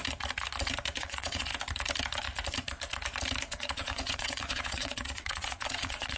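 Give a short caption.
Typing on a Skyloong SK64 60% keyboard with its stock keycaps and clicky optical blue switches: a dense, fast stream of key clacks.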